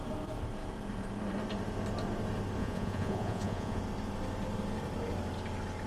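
A pump hums steadily while fresh water pours from the brine hose into a plastic 5-gallon jug. This is the watermaker's freshwater flush cycle rinsing the membranes.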